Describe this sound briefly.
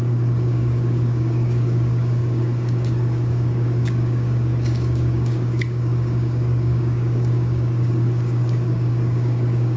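A loud, steady low hum that does not change.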